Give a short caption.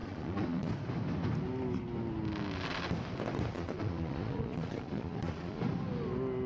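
Aerial fireworks shells bursting overhead in rapid succession: a string of sharp bangs at uneven intervals.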